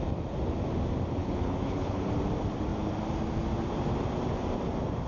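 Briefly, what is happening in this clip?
Heavy wind rush on the camera microphone at riding speed, over the steady running of a Honda CB1300's inline-four engine.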